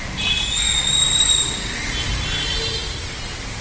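Steady low rumble of a handheld phone being carried, with thin high squeaky tones twice, and a sharp click just before the end as the tailgate latch is released.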